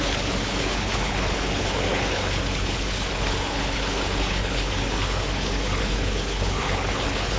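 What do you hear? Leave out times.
Steady outdoor rumble and hiss with a constant low hum underneath.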